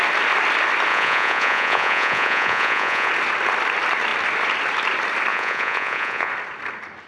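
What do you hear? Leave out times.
Large audience applauding, steady and dense.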